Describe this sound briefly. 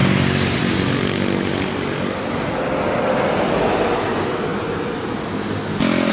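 A heavy truck driving past on the road, its engine and tyre noise swelling and fading.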